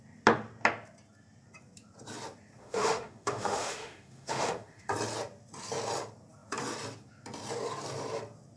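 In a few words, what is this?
spatula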